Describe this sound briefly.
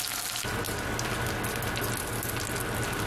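Rice-paper-wrapped rolls sizzling as they fry in oil in a nonstick pan, a dense crackling with many small pops, over a steady low hum.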